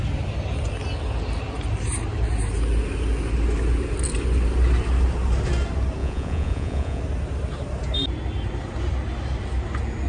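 Low, steady outdoor rumble with a few faint, brief clicks over it.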